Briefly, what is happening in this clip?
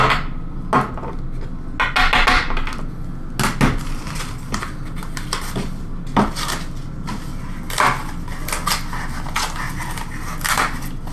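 Hands opening a cardboard trading-card box and handling the packs and cards inside. Scattered clicks, taps and rustles of cardboard and wrapper.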